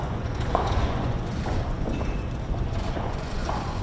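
Hard-soled shoes stepping on stone steps: irregular clicks over a steady outdoor hum.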